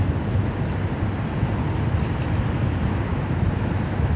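Wind buffeting the microphone over open-air city ambience: a steady, uneven low rumble with no single event standing out.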